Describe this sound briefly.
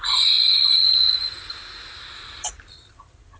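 Air drawn through a Vapor Giant V5S clone rebuildable drip-tank atomizer with its airflow fully open.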